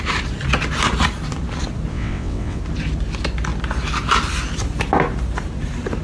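Pages of a hardcover picture book being turned and handled: soft paper rustling with a few sharp page flicks, the loudest a little past four seconds in.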